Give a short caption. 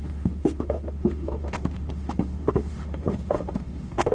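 Hand brick moulding.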